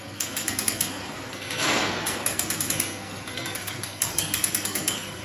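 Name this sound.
ratchet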